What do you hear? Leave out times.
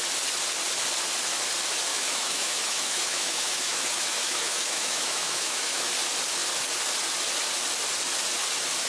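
Steady rushing of a waterfall pouring into a rock pool, an even hiss-like roar with no breaks.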